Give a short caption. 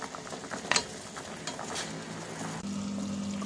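Water at a rolling boil in a stainless steel pot of pork bones being blanched: irregular bubbling and popping.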